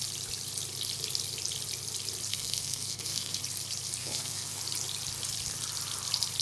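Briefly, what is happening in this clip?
Bathroom basin tap running into a ceramic sink.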